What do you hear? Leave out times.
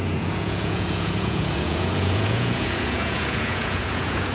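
A car moving along a rain-flooded street, heard from inside the car: a steady low engine hum over a wash of road and water noise.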